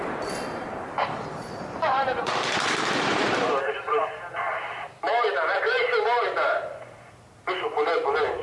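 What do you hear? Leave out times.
Urban gunfire: volleys of automatic fire and single shots, with men's voices shouting between them.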